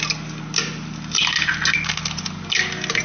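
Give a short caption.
Eggs knocked and cracked open over a stainless steel mixing bowl, with a string of sharp shell cracks and taps against the metal.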